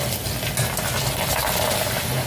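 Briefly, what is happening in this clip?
Hot oil sizzling in a stainless-steel pot as thin crackers deep-fry and puff up, with metal tongs clicking against the pot now and then.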